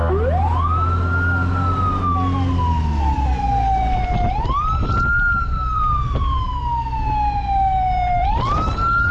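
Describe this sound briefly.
Emergency vehicle siren wailing.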